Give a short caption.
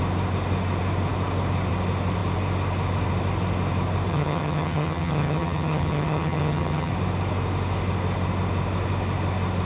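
Alsthom AHK-class diesel locomotive idling at the head of a passenger train, a steady deep engine hum with no change in pitch or level.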